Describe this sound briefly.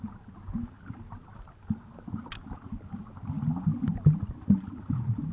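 Muffled water sounds picked up by a camera held underwater.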